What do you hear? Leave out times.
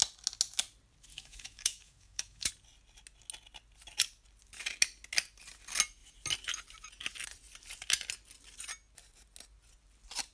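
Small painted sheet-metal parts of a 1950s Joustra toy road roller clicking and clinking as they are handled and taken apart with a screwdriver.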